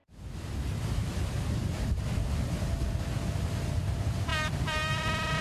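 Boat running on the water, with a steady low rumble and wind and water noise on the microphone. A horn toots briefly about four and a half seconds in.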